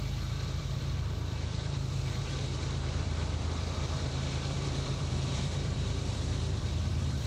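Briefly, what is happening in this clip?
Norfolk Southern freight train's diesel locomotives approaching, their engines running with a steady low drone that grows slowly louder as they near.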